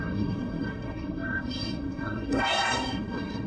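A horn sounding once, briefly, about two and a half seconds in, over the steady low hum of a car's cabin.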